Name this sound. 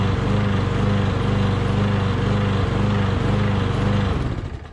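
lawn mower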